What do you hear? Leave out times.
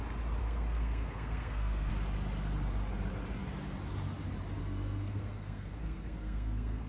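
City street traffic: buses and cars running close by, a steady low rumble with a wavering engine hum.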